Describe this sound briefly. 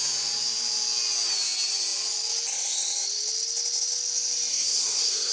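Angle grinder with an abrasive cut-off disc cutting through metal held in a vise: a steady high grinding hiss over the motor's whine, which sags in pitch and recovers as the disc is pressed into the cut.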